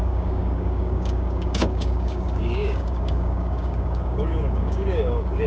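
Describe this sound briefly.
Boat engine running with a steady low hum and droning tones.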